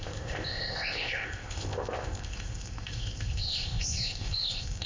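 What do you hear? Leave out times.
Wild birds chirping a few times in forest, over a low steady rumble, with a few light scuffs of footsteps on a concrete path.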